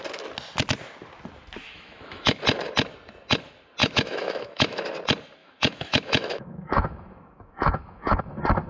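Paintball markers firing: irregular single shots and quick pairs, several a second. From about seven seconds in the shots sound duller.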